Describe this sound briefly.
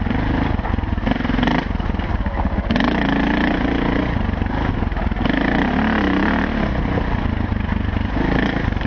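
Off-road dirt bike engine riding a rough trail.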